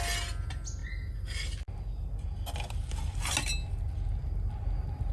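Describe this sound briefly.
Kitchenware being handled: a string of short clinks and knocks of metal pots, plates and utensils.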